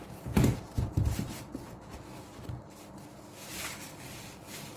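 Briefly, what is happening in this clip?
Large foam sponges soaked in laundry-liquid suds being squeezed and kneaded by hand: a steady wet squishing of lather.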